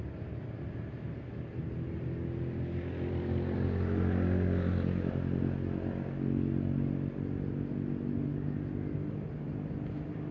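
A motor vehicle's engine humming at a steady pitch, growing louder to its loudest about three and a half to four and a half seconds in, then fading as it passes by.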